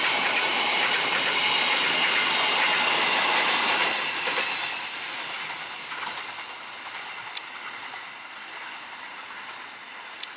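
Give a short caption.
Fully loaded container freight train's wagons rolling past on the rails, with a high steady whine over the wheel noise.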